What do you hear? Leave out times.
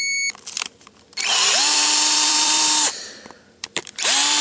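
Cordless drill driving out the Phillips screws of a drill case in repeated short runs.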